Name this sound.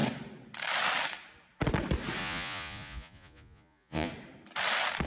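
fireworks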